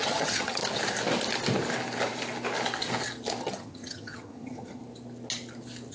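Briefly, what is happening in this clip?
A person eating close to the microphone: irregular chewing, biting and crunching sounds with wet mouth clicks. A faint steady hum runs underneath.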